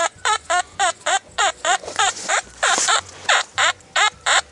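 XP Deus metal detector sounding a target signal: a steady run of short chirping beeps, about three or four a second, each sweeping in pitch as the coil is passed back and forth over a buried metal object.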